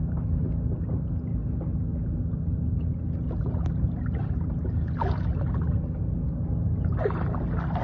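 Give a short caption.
Water splashing and sloshing in irregular bursts, as a swimmer moves through the water close to the camera, over a steady low rumble.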